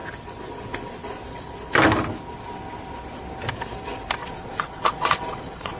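A sharp plastic snap about one and a half seconds in, then a run of lighter clicks and taps, as a smartphone is fitted into the drone remote controller's spring-loaded phone holder.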